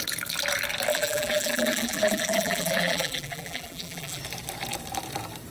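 A brown milky drink poured in a steady stream into a tall pint glass. It splashes loudly for about three and a half seconds, the pitch rising slightly as the glass fills, then the pour goes on more quietly.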